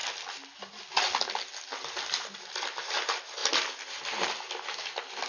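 Paper packaging crinkling and rustling in faint, irregular bursts as a package is unwrapped by hand.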